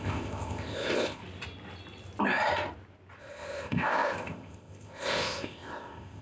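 A man's sharp breaths and sniffs between mouthfuls, in about five separate bursts, the strongest about two and a half seconds in: the breathing of someone eating chilli-hot food.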